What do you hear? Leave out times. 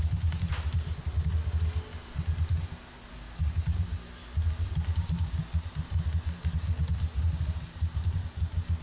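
Typing on a computer keyboard in quick runs with short pauses, the keystrokes coming through as dull low thuds.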